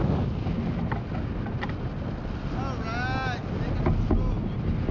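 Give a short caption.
Wind buffeting the microphone of a camera mounted on a hang glider's wing in flight.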